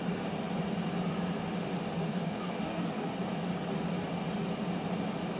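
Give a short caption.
Power XL air fryer running mid-cook: a steady hum of its fan circulating hot air, unchanging throughout.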